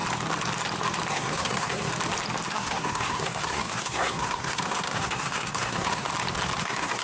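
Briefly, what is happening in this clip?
Hooves of several gaited horses singlefooting on a paved road.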